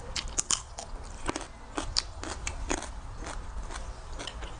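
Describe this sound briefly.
Close-miked chewing: a person biting into and eating food, with many irregular crisp crunches and mouth clicks over a steady low rumble.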